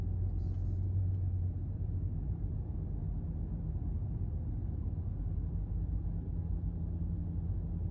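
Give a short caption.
Steady low rumble of a car driving at city speed, engine and tyre noise heard from inside the cabin.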